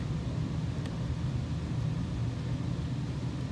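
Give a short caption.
A steady low mechanical hum, like a motor or fan running. Over it, a few sharp clicks and taps.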